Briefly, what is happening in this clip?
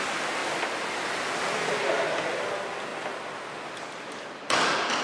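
Water from a wall fountain falling into a pool, a steady rush that fades away.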